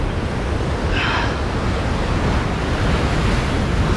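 Ocean surf breaking on a rocky shoreline, a steady heavy wash and rumble, with wind buffeting the microphone.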